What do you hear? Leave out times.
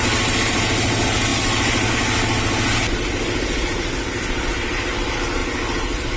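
Norfolk Southern freight train passing: the diesel locomotives run with a steady low drone over a rumbling noise.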